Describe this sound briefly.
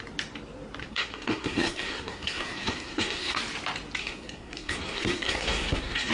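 A cardboard shipping box being opened: a box cutter slitting the packing tape, with crackling tape and scattered clicks and knocks as the cardboard flaps are pulled open.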